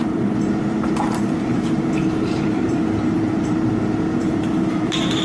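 Boiled baby potatoes squashed flat one after another with a glass tumbler on a parchment-lined baking tray, soft squishes and light taps of glass on the tray, over a steady low hum. A short hissing rasp comes near the end.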